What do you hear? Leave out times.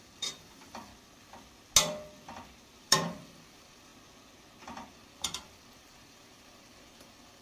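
A metal utensil clinking and knocking against a cooking pan as food is stirred.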